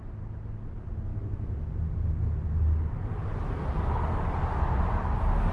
Court-St.-Étienne, Belgique - N25 à Defalque
A very dense trafic on the local highway, called N25. There's a lot of trucks !
Court-St.-Étienne, Belgium, 4 October, 07:00